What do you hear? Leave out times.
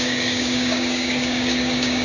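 Restaurant kitchen: vegetables sizzling and being stirred in a wok over a gas burner, with ladle and dish clatter over a steady hum.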